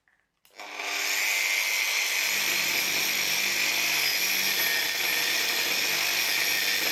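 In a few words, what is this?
angle grinder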